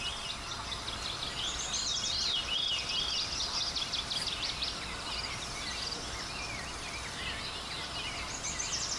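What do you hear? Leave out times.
Dawn chorus: several songbirds singing at once, overlapping trills and warbled phrases, with a high repeated note running underneath.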